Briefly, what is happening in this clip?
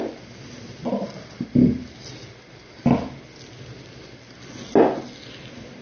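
A large kitchen knife cutting through a raw wild boar leg on a wooden cutting board: four sharp knocks as the blade strikes the board.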